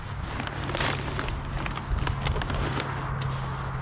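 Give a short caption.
Crackling and rustling as a person shifts on dry leaf litter and sits back into a nylon hammock draped with a wool blanket.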